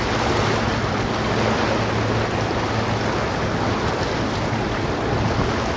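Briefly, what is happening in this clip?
Steady rushing noise of water, like surf.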